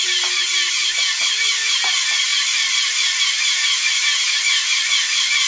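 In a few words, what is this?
air compressor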